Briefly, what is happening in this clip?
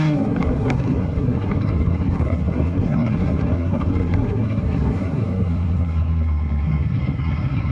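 Car engine through a 3-inch exhaust with a single 10-inch hotdog resonator.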